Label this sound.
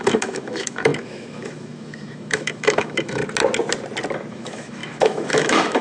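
handling noise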